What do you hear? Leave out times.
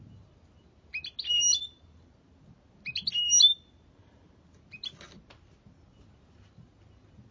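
A caged European goldfinch calling and singing in short bouts.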